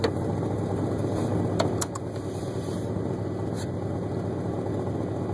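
A 1999 Chevy Silverado 1500's engine running steadily, heard from inside the cab, with a few light clicks.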